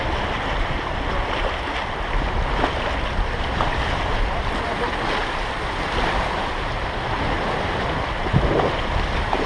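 River water rushing and splashing around a raft, with wind buffeting the microphone and a few faint knocks.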